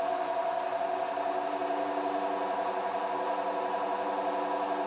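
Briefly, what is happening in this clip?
Hotpoint Ultima WT960 front-loading washing machine spinning its drum at about 800 rpm in the intermittent spin between rinses: a steady motor whine made of several tones.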